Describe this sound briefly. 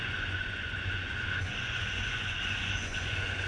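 Airflow of paraglider flight buffeting the microphone as a steady low rumble.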